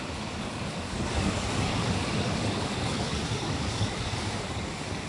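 Mountain stream water rushing steadily over small concrete weirs, with wind rumbling on the microphone. The sound swells from about a second in and eases near the end.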